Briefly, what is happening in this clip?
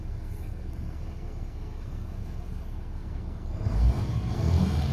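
MAN TGX 41.540's straight-six diesel engine idling steadily, heard from inside the cab.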